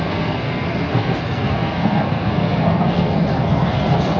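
Moscow Metro 81-765 'Moskva' train heard from inside the car as it pulls out of a station into the tunnel: steady running noise of wheels and traction motors, growing a little louder about halfway through.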